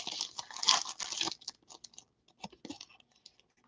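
Foil wrapper of a Panini Donruss football card pack crinkling as it is pulled open, dense for about a second and a half, then a few faint rustles and clicks.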